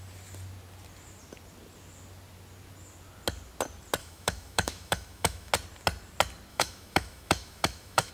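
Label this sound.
hatchet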